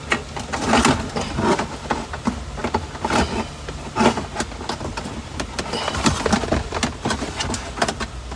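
Scattered light clicks and taps of hands handling small plastic instrument-cluster parts, the sharpest about a second in, over a faint steady low hum.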